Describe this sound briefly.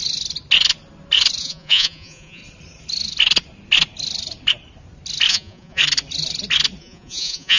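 Caged tepus dada putih babbler calling: a long series of short, sharp, harsh calls in quick runs, with brief pauses between the runs.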